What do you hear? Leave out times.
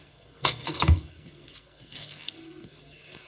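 Boiled rice tipped and shaken out of a metal colander into a cooking pot: irregular knocks and scrapes of the colander against the pot's rim and soft plops of wet rice landing.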